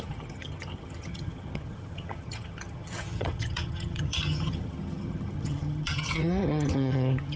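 Metal spoon and fork clinking and scraping on a ceramic plate while mouthfuls of durian glutinous rice are chewed. A low steady hum comes in about a second in, and a short wavering 'mmm' of the voice follows near the end.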